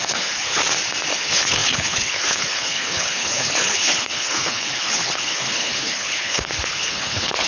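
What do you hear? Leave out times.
Footsteps through dry leaf litter and undergrowth, with leaves and twigs crackling irregularly and brushing close to the microphone, over a steady hiss with a thin high tone.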